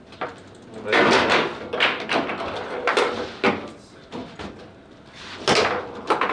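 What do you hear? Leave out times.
Table-football play: the hard ball struck by the plastic figures and rebounding off the table walls, with rods sliding and knocking against the table, in irregular bursts of sharp clacks.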